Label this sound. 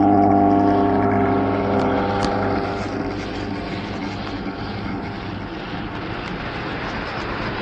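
model train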